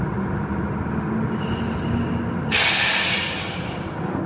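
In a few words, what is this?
boat engine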